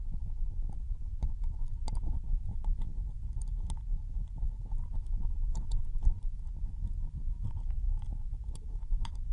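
Ear licking close to a binaural microphone's right ear: irregular wet mouth clicks and smacks over a steady low rumble.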